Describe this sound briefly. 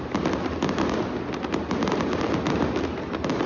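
Aerial fireworks display going off in a rapid, unbroken barrage of bangs and crackles.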